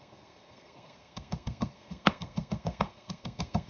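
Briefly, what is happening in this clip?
Stone pestle pounding garlic cloves in a stone mortar.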